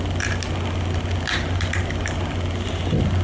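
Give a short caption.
Crab leg shells cracking and snapping as they are broken open by hand: about eight short, sharp clicks scattered unevenly over a faint low hum.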